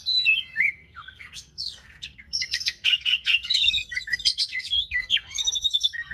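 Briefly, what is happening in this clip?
Oriental magpie-robin (kacer) singing without a break: a varied string of sliding, whistled phrases, broken several times by fast rattling trills.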